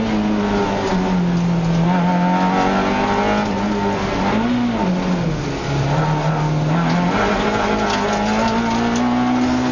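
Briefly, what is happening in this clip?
Peugeot 206 rally car's engine at full stage pace, heard from inside the cabin.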